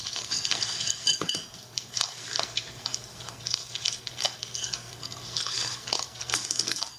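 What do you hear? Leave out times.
A raccoon eating dry pet kibble out of a ceramic bowl on a hard floor: crunching and many small clicks and clinks of food and paws against the bowl, with a few louder rattling spells. A steady low hum runs underneath.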